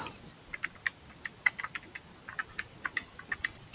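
Calculator keys being pressed: a run of faint, irregular clicks as values are keyed into its simultaneous equation solver.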